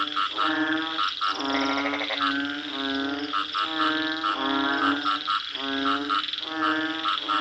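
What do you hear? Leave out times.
Frogs croaking.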